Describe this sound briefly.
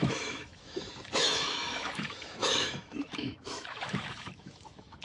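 Rowboat under oars.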